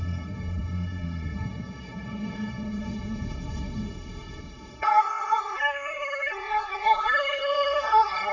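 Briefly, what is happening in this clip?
A fire engine's diesel engine running as it pulls out.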